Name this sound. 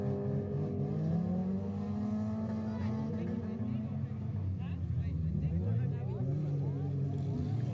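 race car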